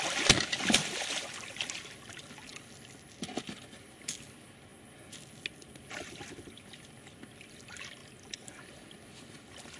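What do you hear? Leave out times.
Water splashing and sloshing in several bursts.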